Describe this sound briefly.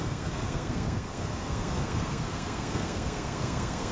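Wind buffeting the microphone of a rider on a moving Gilera Fuoco three-wheeled scooter, over the scooter's engine and road noise: a loud, steady rushing rumble.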